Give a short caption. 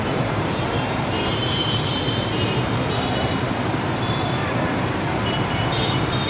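Busy street traffic: a steady din of engines and tyres, with horns beeping now and then.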